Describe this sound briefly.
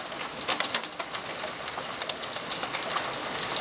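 Heavy rain mixed with small hail: a steady hiss of rain with frequent, irregular sharp ticks of hailstones striking.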